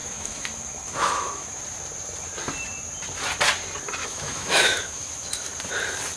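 A steady, high-pitched drone of insects, with a few separate scuffing steps and rustles of a backpack on a dirt floor.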